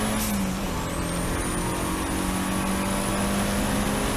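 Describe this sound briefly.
Seat Leon race car's engine under hard acceleration, climbing in pitch and dropping back at each upshift, about four gear changes.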